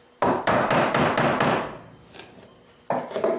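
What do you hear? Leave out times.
Wooden mallet striking a chisel to chop out the waste of half-blind dovetail sockets in a hardwood board.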